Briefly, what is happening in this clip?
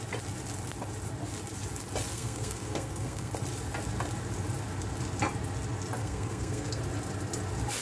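Garlic sizzling in hot oil in a wok while a wooden spatula stirs and scrapes across the pan, with scattered clicks.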